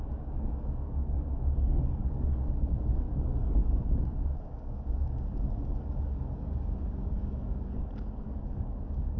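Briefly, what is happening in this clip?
A car driving slowly on city streets: a steady low rumble of engine and road noise that swells and eases a little as it moves.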